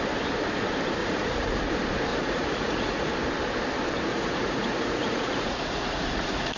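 Steady rush of a flowing river, with one sharp click a little before the end.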